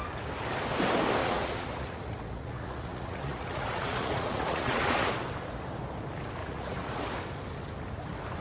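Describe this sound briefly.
Small waves washing up onto a pebble shore.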